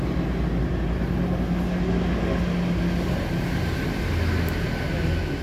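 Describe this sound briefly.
A steady low engine-like hum with a few low pitched lines that shift slightly.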